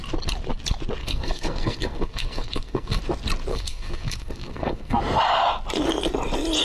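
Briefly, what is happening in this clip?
Close-miked chewing of braised pork intestines: a dense run of rapid wet lip smacks and squelches.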